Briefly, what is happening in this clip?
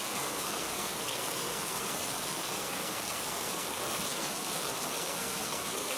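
Heavy rain falling steadily: an even hiss with scattered drops ticking through it.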